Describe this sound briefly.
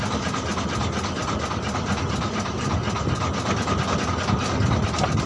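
Wooden fishing boat's engine running steadily, a low, dense rumble with a steady higher tone above it.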